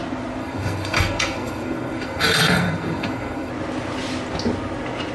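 Workbench handling noise over a low steady hum. There are a couple of light clicks about a second in, then one sharp clatter about two seconds in, the loudest sound here, as something hard is put down on the wooden desk.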